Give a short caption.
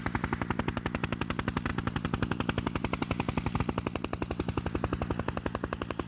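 Large Mil transport helicopter running with rotors turning: a fast, even rotor chop over a steady low turbine and gearbox hum.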